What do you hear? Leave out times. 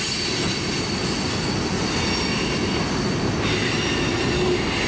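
Freight cars rolling past on curved track, steel wheels squealing against the rail in several high, steady tones over a continuous rumble and rattle of the wheels.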